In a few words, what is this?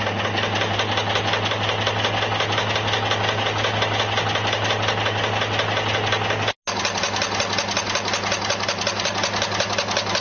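diesel engine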